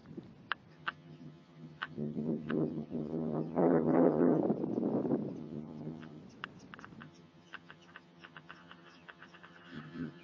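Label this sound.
prairie dog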